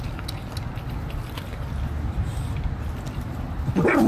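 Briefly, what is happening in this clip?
Renascence Bulldogge puppies chewing frozen raw fish, with faint scattered crunches and clicks.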